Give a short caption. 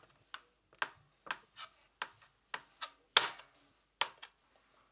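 Chef's knife slicing through a block of cheese and knocking on a plastic cutting board.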